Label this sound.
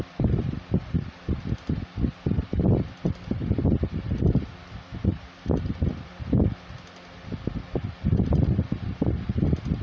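microphone buffeting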